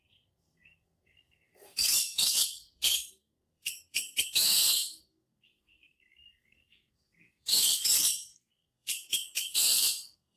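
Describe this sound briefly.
Orange-headed thrush singing.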